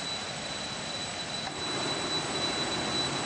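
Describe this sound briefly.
Steady rush of a small waterfall and the stream below it, water pouring over a rock ledge and running over stones.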